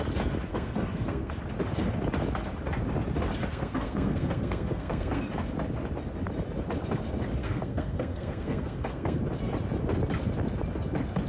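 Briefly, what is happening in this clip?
Narrow-gauge passenger train rolling along the track: a steady low rumble with irregular clicking of the wheels over rail joints.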